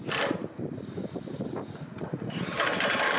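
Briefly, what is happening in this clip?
Cordless impact driver hammering in five short bursts.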